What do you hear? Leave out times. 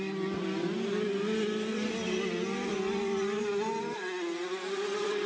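Several classic 50cc two-stroke motocross bikes riding on a dirt track, their small engines overlapping and revving up and down as they pass.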